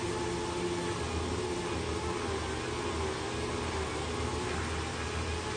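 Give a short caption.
Air-powered random orbital sander running with an 80-grit disc against the bare metal body of a wood stove, a steady whine and hiss with the scrubbing of abrasive on metal, knocking back weld grind marks.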